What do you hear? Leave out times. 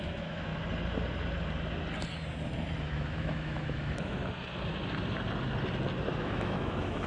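Off-road 4x4 engine running under way.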